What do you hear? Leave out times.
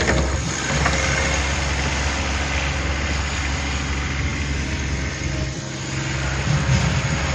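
John Deere 1026R compact tractor's three-cylinder diesel engine running steadily while it pushes snow with its front loader.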